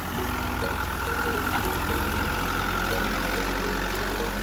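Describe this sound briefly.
Truck engine idling steadily, a constant low rumble.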